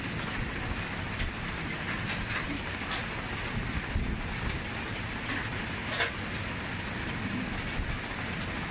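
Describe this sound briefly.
Potato harvester running: a steady machine drone and hum from its engine and conveyors, with scattered knocks and rattles of potatoes tumbling over the picking table.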